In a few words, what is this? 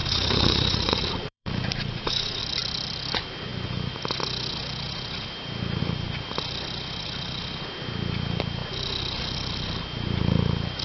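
cat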